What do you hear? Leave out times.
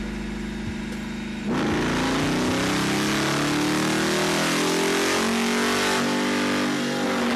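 Dodge Challenger's 5.7-litre Hemi V8 with a Dynomax exhaust on a chassis dynamometer.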